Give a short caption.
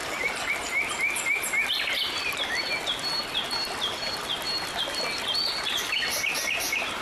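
Steady rush of flowing stream water with birds calling over it.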